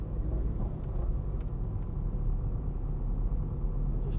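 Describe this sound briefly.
Steady low rumble of a car driving slowly along a street at about 15 mph, engine and tyre noise heard from inside the cabin.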